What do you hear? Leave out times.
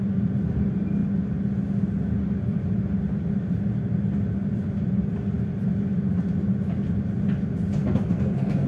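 Interior of a passenger train coach under way: a steady hum with a constant low drone, and a few faint clicks.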